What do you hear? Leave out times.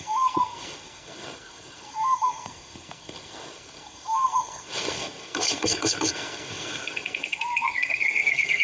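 Birds calling.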